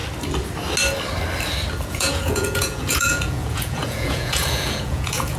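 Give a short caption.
Metal spoon and fork clinking and scraping against a ceramic bowl in scattered separate taps, some with a brief ring, as the spiced water for panipuri is stirred and puris are dipped in it.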